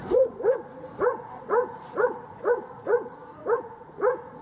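A dog barking over and over at a steady pace, about two barks a second, each bark rising and then falling in pitch.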